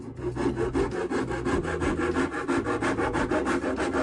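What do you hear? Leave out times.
Handsaw cutting a thin wooden board in quick, rhythmic back-and-forth strokes.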